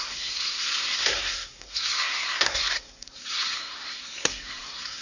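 Noodles and scallions sizzling in hot oil in a wok as they are stirred and tossed to coat them in the scallion oil, with a few sharp clinks of the metal spatula against the wok.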